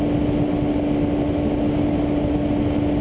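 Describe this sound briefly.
Weight-shift microlight trike's engine and propeller running at steady cruise power, one unchanging pitch throughout, over a low rush of wind on the microphone.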